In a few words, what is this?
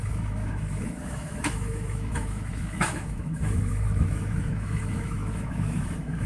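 excavator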